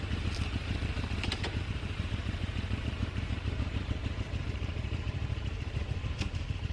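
KR Motors Mirage 250DR (GV250DR) 250 cc V-twin motorcycle engine running at a steady idle just after starting, with a few light clicks, as the bike moves off slowly.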